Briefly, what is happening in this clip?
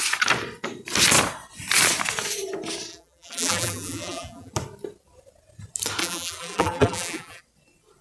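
Pages of a paperback book being leafed through and turned: paper rustling in irregular bursts, with a few sharper flaps and short pauses between.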